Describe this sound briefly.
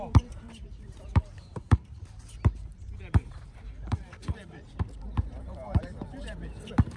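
A basketball being dribbled and bounced on asphalt, sharp bounces throughout.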